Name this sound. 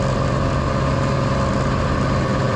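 snowmobile engine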